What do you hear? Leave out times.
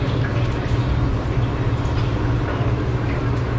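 Steady low drone of machinery running in a food truck kitchen, with a constant hum over it. Now and then there are light clinks and knocks of kitchen work.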